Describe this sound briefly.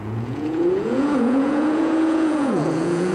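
Nissan GT-R R35's twin-turbo V6 being driven hard, its engine note climbing sharply and falling back again and again as the car accelerates and lets off.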